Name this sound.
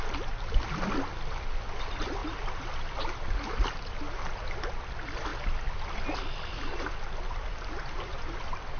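stream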